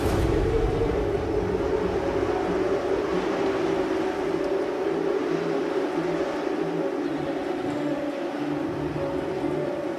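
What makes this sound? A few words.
engine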